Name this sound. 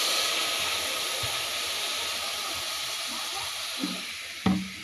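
cooking pan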